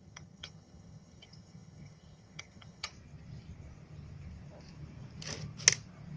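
A cat lapping water from a plastic tub: scattered faint, irregular ticks, then a short scuff and a sharp click near the end, which is the loudest sound.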